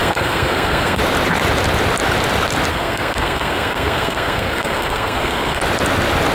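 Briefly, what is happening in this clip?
Small campfire crackling.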